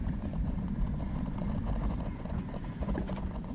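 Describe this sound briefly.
An e-bike riding along a dirt trail: a continuous low rumble with irregular clatter and knocks as the bike goes over the ground.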